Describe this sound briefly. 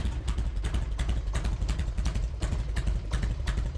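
Harley-Davidson Road King's Twin Cam 88 V-twin running steadily on its first start after an EFI-to-carburetor conversion, fed by an S&S Super E carburetor with the choke still on.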